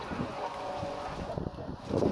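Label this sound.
wind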